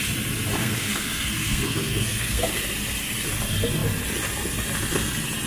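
Kitchen tap water running steadily into a plastic bag of rocket leaves, draining out through holes poked in the bag's bottom as the leaves are rinsed.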